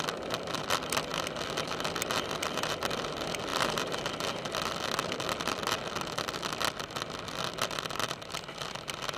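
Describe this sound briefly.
Bicycle tyres rolling over a gravel trail: a steady crunching rattle of gravel under the wheels.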